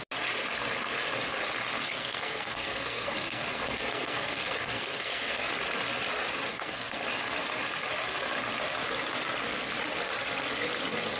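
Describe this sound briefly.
Chicken pieces sizzling in hot fat in a pot: a steady frying hiss with scattered small pops and crackles.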